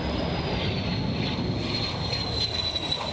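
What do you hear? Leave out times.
F-16 Fighting Falcon fighter jet flying past low.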